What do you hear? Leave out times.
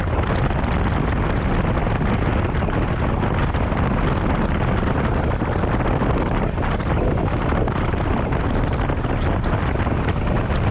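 Steady rush of wind buffeting the microphone of a camera on a moving motorcycle, with the KTM 1190 Adventure's V-twin engine and tyre noise running underneath at a constant riding speed.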